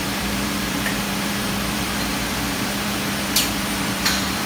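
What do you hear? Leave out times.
Makino EDNC65-A16 sinker EDM machine running with a steady electrical hum and pump noise, with a few faint clicks now and then.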